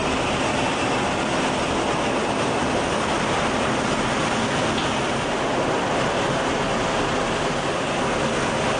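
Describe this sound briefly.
Steady, loud machinery noise of a steel foundry floor.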